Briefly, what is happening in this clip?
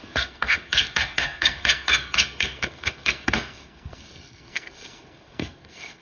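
Crumbly shortbread dough being pressed and patted flat into a stainless steel square ring mould with a spatula and the back of a spoon: runs of quick, sharp taps with quieter pauses between.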